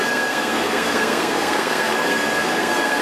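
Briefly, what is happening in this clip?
Roll-off dumpster truck's engine and hydraulic hoist running, with a steady high whine as it tips and handles a steel dumpster container.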